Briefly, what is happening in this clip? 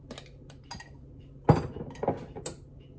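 Scattered light clicks and taps as a spice jar of cinnamon is handled over a small glass bowl of sugar.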